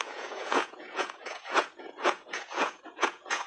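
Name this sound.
ice chewing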